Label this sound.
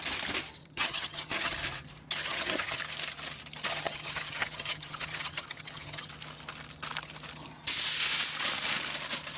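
aluminum foil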